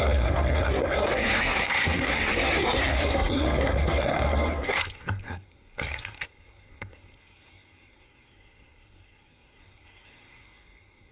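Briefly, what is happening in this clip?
Water rushing loudly past a GoPro held underwater on a boat hook alongside a moving boat, with a deep rumble and a churning texture.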